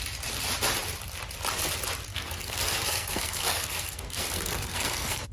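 Crinkle paper rustling inside a large plush crocodile dog toy as a dog mouths and paws at it, in an uneven run of crackly rustles.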